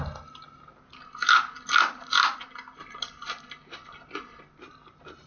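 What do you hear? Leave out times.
A person eating up close, biting and chewing raw onion.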